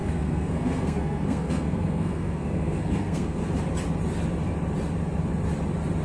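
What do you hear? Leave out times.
Passenger express train's coaches rolling along the platform track, a steady low hum with irregular sharp clicks of the wheels over the rails.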